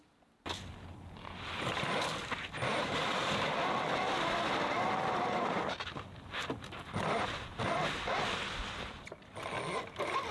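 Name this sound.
electric motor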